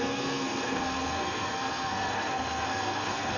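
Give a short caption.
Small horizontal metal-cutting bandsaw: a few knocks as the bar is clamped in its vise.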